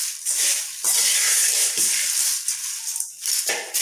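Dry, crisp fried poha (beaten rice) and cornflakes mixture being tossed with a metal ladle in a metal bowl: the crisp flakes rustle and crunch in repeated sweeps, about one a second.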